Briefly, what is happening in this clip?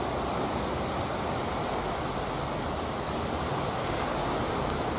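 Steady sound of surf breaking on a beach, with the low running of fishing boats' engines underneath as the boats come in through the waves.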